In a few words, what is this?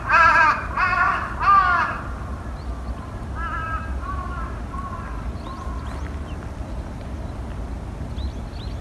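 crow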